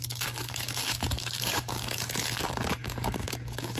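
A foil trading-card pack wrapper being torn open and crinkled by hand, a dense run of irregular crackling and tearing.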